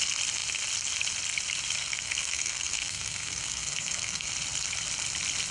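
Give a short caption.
Cubed rainbow trout frying in hot cooking oil in a pan: a steady sizzle with scattered crackles.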